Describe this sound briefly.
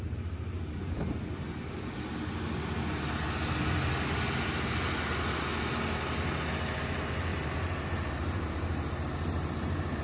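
Kohler 1500REOZDC diesel generator set's MTU 12V4000 V12 diesel engine running steadily inside its sound-attenuated enclosure.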